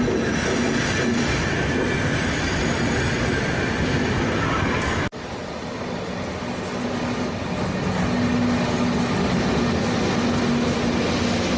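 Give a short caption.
Electric locomotive and passenger coaches moving out over station tracks.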